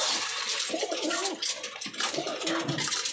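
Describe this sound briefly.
Pigeons cooing: a series of short, low coos, one after another.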